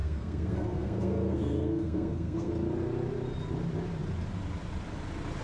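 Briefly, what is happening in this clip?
Truck engine pulling through traffic.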